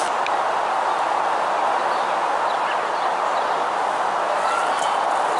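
Steady outdoor background hiss with a few faint, short bird-like chirps.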